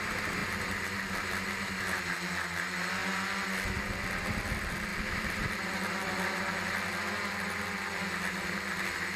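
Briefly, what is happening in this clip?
Octocopter's eight motors and propellers buzzing steadily in low flight, heard close up from the camera on the frame.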